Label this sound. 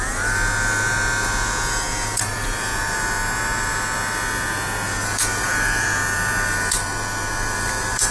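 hair clipper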